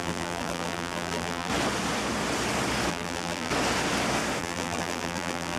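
Tour boat under way: a steady rush of churning propeller wash and water along the hull over the low, even hum of the boat's engines.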